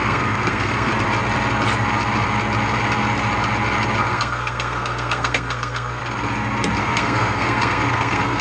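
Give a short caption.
Atlas 618 bench lathe running under power during a thread-cutting pass, its motor and gear train turning steadily.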